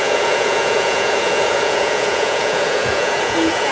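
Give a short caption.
Hair dryer running steadily as it dries a toy poodle's coat, a constant rush of air with a steady whine over it.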